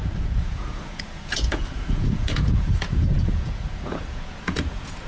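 Hands handling scrap wire and small metal connectors: a scatter of sharp clicks and clinks, several close together in the middle, over a steady low rumble.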